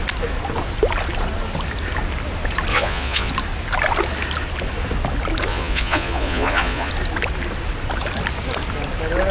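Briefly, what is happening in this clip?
Kayak paddling on calm water: the paddle blades dip and splash, and water trickles off them.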